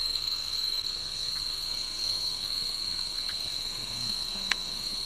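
A steady, high-pitched chorus of crickets and other night insects, with a single sharp click near the end.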